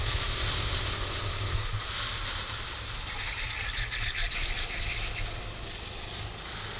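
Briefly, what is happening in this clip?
Racing kart engine running hard through a lap.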